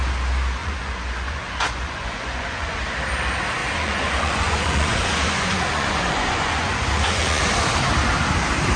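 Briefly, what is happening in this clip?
Road traffic passing steadily on a city boulevard.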